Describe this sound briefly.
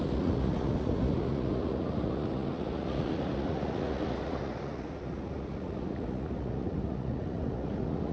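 Ocean surf breaking and washing up over the sand at the water's edge, a steady rushing wash.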